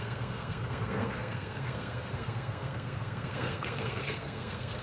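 Steady low hum of room background, with a few faint short knocks, the clearest about three and a half seconds in.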